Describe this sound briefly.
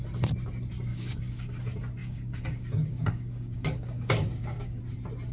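A utensil scraping and rubbing around the inside edge of a metal bundt pan to loosen a baked cake, in many short strokes with light clicks against the pan. A steady low hum sits underneath.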